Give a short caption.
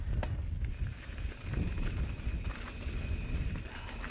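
Wind buffeting the microphone of a camera on a mountain bike rolling down a dirt trail: a steady low rumble.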